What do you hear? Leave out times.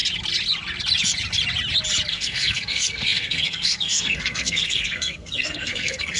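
A flock of budgerigars chattering, with many short chirps and squawks overlapping without a break.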